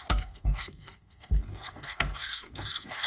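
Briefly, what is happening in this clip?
Metal spoon scraping and rubbing against the bottom of a stainless steel pot in repeated, irregular strokes. It is stirring gochujang and chili powder into a thick seasoning paste with a little stock.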